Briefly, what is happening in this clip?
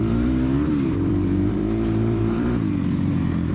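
Dirt bike engine being ridden hard on a dirt track, its pitch repeatedly rising and falling as the throttle is opened and closed through the gears.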